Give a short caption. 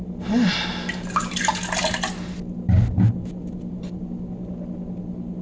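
A person sipping water from a plastic cup, with slurping sounds and several short, loud low gulps as she swallows, over a steady low hum.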